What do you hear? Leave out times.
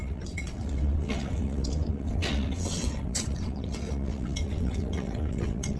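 Close-up eating sounds: chewing, with a metal spoon and chopsticks clicking and scraping against small bowls of noodles.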